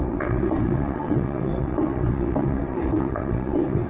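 Soft clicks at uneven intervals over a low steady hum.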